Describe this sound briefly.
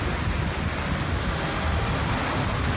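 Road traffic on a busy city street: a steady mix of engine and tyre noise from passing vehicles, heaviest in the low rumble.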